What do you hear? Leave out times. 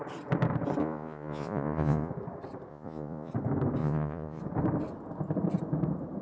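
Loud rolling thunder from a nearby lightning strike.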